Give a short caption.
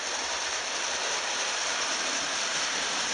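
Vintage Marx tinplate toy electric trains running fast around the track, giving a steady noise of spinning motors and wheels on the tinplate rails.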